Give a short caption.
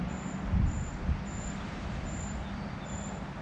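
Wind buffeting the microphone: a steady rushing hiss with low rumbles and a couple of dull thumps.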